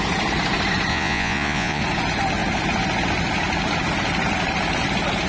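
Engine-driven rice thresher running steadily while threshing harvested rice stalks, a continuous engine drone with a faint steady whine.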